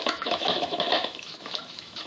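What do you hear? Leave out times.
Sato rice wine draining from fermented glutinous rice mash through a mesh bag, a steady wet trickle and dripping.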